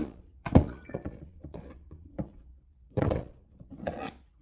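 Straight-cut aviation tin snips cutting galvanized sheet steel: a string of sharp snips and clicks as the blades bite through the metal. Near the end come two louder knocking rattles of metal tools and sheet on the bench.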